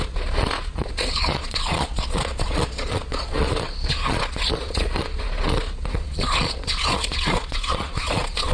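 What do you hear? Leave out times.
Shaved ice being bitten and chewed: a continuous run of sharp, crisp crunches in quick succession as chunks of frozen ice break between the teeth.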